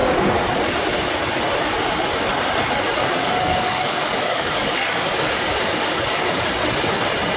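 STYLECNC S1-IV-2 four-spindle CNC router running as its gantry moves over the table: a steady mechanical noise with a faint whine.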